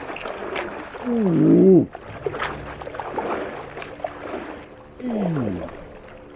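A man's wordless cries of cold shock as he wades into a chilly mountain lake: a loud rising-then-falling 'oooh' about a second in and a shorter falling groan about five seconds in, with water sloshing around his legs as he walks.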